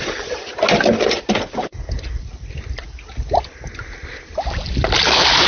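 Hooked carp splashing at the water surface as it is drawn to the landing net, loudest in the last second or so; before that, scattered knocks from handling the rod and net.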